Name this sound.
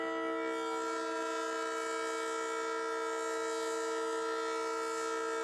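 diesel locomotive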